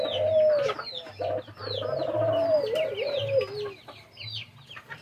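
Doves calling, with the low wavering drawn-out coos of a courting male, several of them separated by short pauses. Many short high chirps from other birds run over them.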